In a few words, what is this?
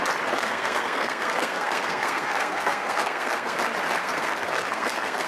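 applause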